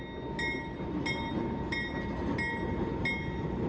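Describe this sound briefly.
Diesel switcher locomotive moving slowly with a train in tow, a steady low rumble of engine and wheels on the rails.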